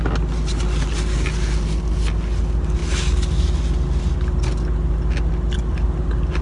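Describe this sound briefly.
A person eating a veggie wrap in a spinach tortilla.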